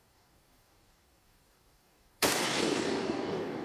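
A single rifle shot from a WASR-10 AK rifle, a 7.62×39 mm AK-pattern rifle, about two and a half seconds in: a sharp crack followed by a long echo that fades over more than a second.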